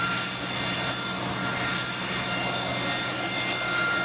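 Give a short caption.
AV-8B Harrier's Rolls-Royce Pegasus turbofan running at hover power during a vertical landing: a steady, loud jet noise with several high, whining turbine tones held over it.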